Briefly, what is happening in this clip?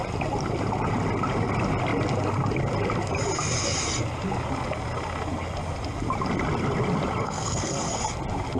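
Scuba diver breathing through a regulator, heard underwater from a camera in its housing.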